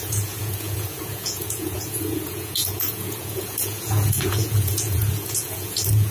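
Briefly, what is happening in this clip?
Batter-coated cauliflower florets deep-frying in hot oil in a kadai.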